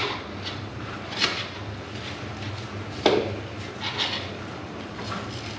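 Tire spoons scraping and clacking against the rim and tire bead during the final pulls of levering a dirt bike tire's bead onto the rim. The sounds are a handful of short, irregular scrapes and knocks, the loudest just at the start and about three seconds in.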